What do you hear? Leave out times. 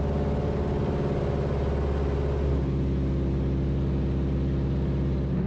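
Float plane's piston engine and propeller droning steadily, heard from inside the cabin. The pitch of the drone shifts a few times as the power changes.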